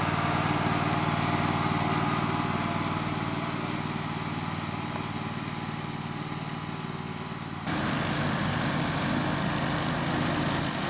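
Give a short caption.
Grillo Climber 9.21 ride-on mower running steadily as it cuts tall, lush grass.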